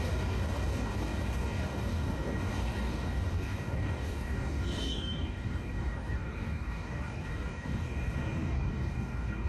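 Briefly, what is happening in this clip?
Union Pacific manifest freight train's hopper and tank cars rolling past: a steady low rumble of wheels on rail.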